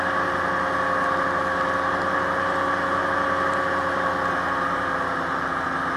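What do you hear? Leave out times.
Aerocruiser SA-1100 hovercraft's engine and fans running steadily underway, heard from on board: an even, unbroken drone with a constant rush of air.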